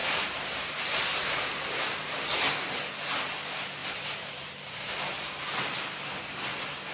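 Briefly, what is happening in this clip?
Clear plastic wrapping rustling and crinkling as it is pulled off office chair parts, in irregular bursts with a few sharper crackles.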